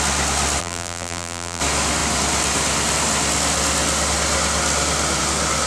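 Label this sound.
diesel locomotive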